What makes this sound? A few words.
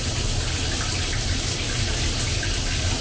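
shower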